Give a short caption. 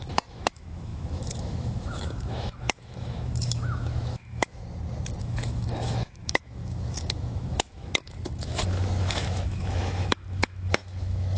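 Batoning: a wooden baton striking the spine of a fixed-blade knife to drive it through short pieces of wood on a stump, splitting kindling.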